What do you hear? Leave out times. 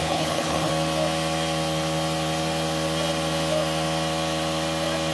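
Engine of a borehole drilling rig running steadily.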